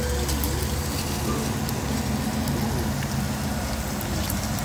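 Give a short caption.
Steady low rumble with a faint hum, and a few small crackles and ticks from the charcoal fire under whole tilapia grilling on it.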